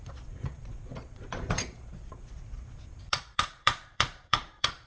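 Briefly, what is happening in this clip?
Metal clinks and knocks as a small two-stroke engine's aluminium case and steel hand tools are handled on a wooden table.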